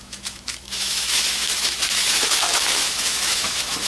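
Paper and plastic wrapping crinkling as a packaged prop knife is unwrapped: a few sharp crackles in the first second, then steady rustling.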